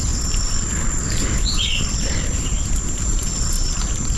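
Steady high-pitched insect drone, with a low rumble underneath and a short chirp about two seconds in.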